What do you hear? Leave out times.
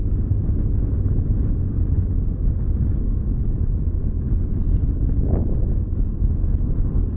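Motorcycle riding at road speed under power, heard from the bike: a steady engine drone mixed with heavy wind rush.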